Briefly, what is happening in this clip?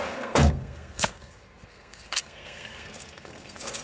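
Steady outdoor noise.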